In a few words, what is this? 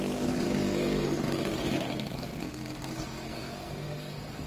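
motor vehicle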